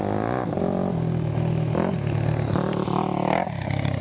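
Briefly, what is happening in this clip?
Pickup truck engine revving up and down as the truck spins its wheels and slides around on loose sand, its pitch rising and falling.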